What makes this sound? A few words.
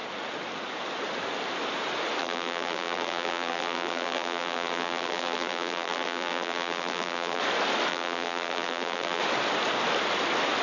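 stream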